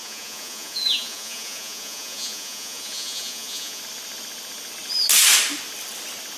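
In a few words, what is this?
rifle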